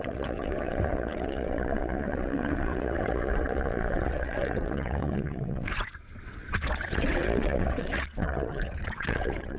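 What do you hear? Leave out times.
Muffled underwater rush and gurgle of moving water and bubbles heard through a submerged camera, with a continuous low drone that wavers in pitch.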